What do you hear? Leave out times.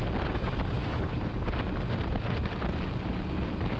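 Wind buffeting the microphone over a steady motorcycle engine note, recorded while riding.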